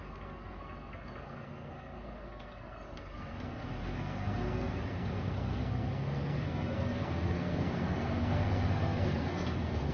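Irisbus Citelis 18 articulated bus heard from inside the passenger cabin, running quietly at first, then its engine building up as the bus pulls away about four seconds in. There is a brief sharp noise near the end.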